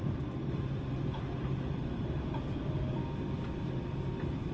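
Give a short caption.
Cabin noise inside a Boeing 747-8 taxiing: a steady low rumble and hum of the engines and the wheels rolling on the taxiway.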